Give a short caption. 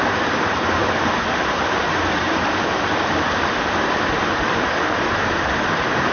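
Steady rush of stream water flowing over rocks.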